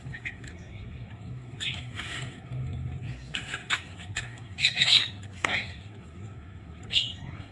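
Young yellow-vented bulbuls fluttering and scrabbling against the bars of a bamboo cage in a few sudden bursts, the loudest about five seconds in, with one or two short harsh calls.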